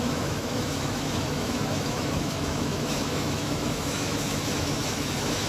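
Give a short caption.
PCB crushing and sorting line running.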